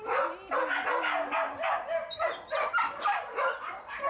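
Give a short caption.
Many dogs barking and yipping over one another, a nearly unbroken chorus of kennel barking.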